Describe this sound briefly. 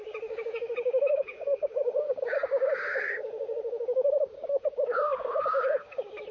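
Male black grouse displaying at a lek: a continuous low bubbling, cooing chorus.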